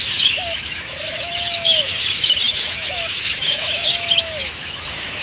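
Bird chorus: many small birds chirping and twittering constantly, with a lower, drawn-out cooing call repeating about once a second.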